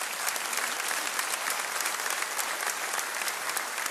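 Large audience applauding, the clapping holding steady.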